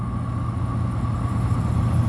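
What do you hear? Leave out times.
A Trenitalia regional train approaching and passing close by.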